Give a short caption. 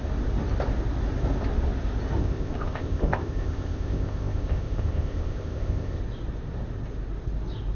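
Steady low rumble of a subway station's machinery and ambience.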